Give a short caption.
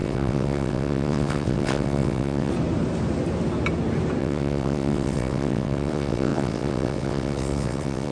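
A steady low rumble with wind noise on the microphone, and a few faint clicks.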